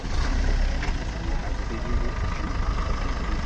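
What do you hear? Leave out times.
Busy outdoor fairground ambience.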